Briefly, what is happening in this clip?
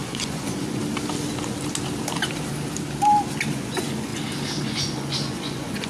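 Light rustling and crackling in dry leaf litter with scattered sharp clicks.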